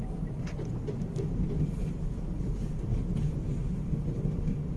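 Mitsubishi Mirage on the move, heard from inside the cabin: a steady low rumble of engine and road noise, with a few faint clicks.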